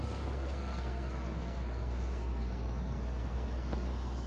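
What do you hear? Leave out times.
Diesel oil tanker truck pulling away at low speed, its engine running with a steady low rumble.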